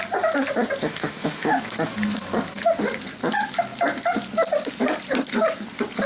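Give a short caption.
A litter of puppies eating wet food from a stainless steel feeding dish: a steady run of small lapping and chewing clicks.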